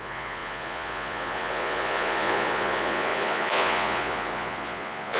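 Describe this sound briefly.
Plastic retaining clips of a car's door trim panel snapping free as the panel is pried off with a plastic trim tool.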